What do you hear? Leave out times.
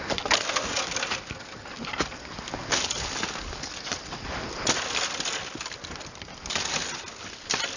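Footsteps crunching over dry leaf litter and twigs, with irregular crackles and snaps as dry bamboo stems and leaves brush and break against the body.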